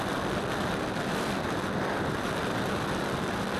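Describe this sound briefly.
Radio-controlled model airplane in flight, recorded from the airframe: a steady rush of wind and propeller wash over a faint motor-and-propeller drone.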